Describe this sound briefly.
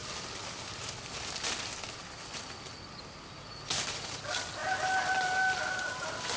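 Sapodilla fruit being snapped off a tree by hand.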